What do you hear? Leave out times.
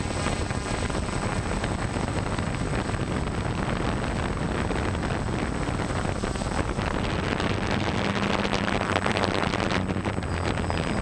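DJI Phantom quadcopter's motors and propellers whirring steadily, heard from the GoPro mounted beneath it, with a low hum that drifts a little in pitch as it flies.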